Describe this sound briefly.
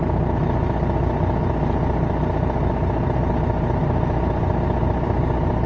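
Detroit Diesel Series 60 diesel engine of a 2001 MCI D4000 coach bus running with a steady drone that holds one pitch throughout.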